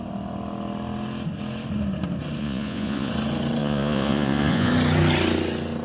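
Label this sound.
race car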